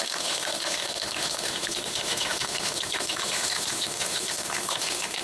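Water poured by hand from a five-gallon water jug into the tub of a top-loading washing machine: a continuous splashing pour as the washer is filled.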